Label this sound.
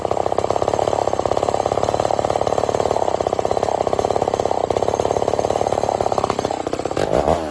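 chainsaw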